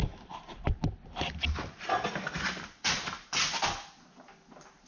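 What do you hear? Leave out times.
Knocks, clicks and scrapes of metal as the rear half of a compact tractor is worked loose and pushed away from the front half to split the tractor.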